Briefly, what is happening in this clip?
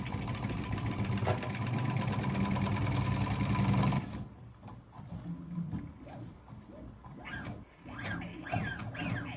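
Small 1917 Bing live-steam toy engine being turned over by hand, giving short irregular puffs and knocks.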